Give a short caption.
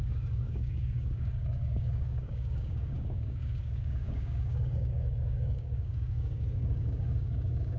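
Fishing boat's engine running steadily at idle, a constant low rumble.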